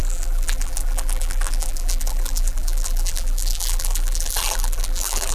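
A 2024 Bowman baseball card pack's foil wrapper being crinkled and torn open by hand. Small crackles run throughout, with a louder rip of tearing about four and a half seconds in.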